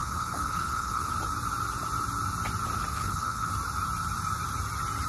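Steady background noise with a constant mid-pitched hum and a few faint clicks.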